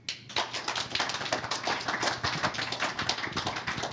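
Audience applauding, a dense, even patter of many hands clapping that starts a moment in.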